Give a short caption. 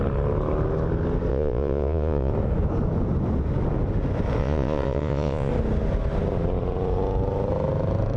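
Flat-four engines and exhausts of Subaru WRX and STI cars driving past one after another at low speed. A steady low engine drone whose pitch rises and falls as each car goes by.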